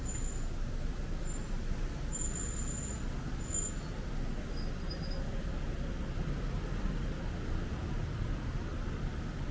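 City street traffic noise: a steady low rumble of cars running on the road nearby, with a few faint, short high squeaks in the first half.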